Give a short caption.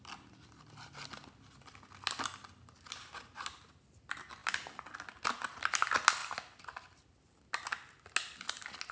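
Plastic crayon packaging crinkling and crackling as it is handled and crayons are pulled from the tray.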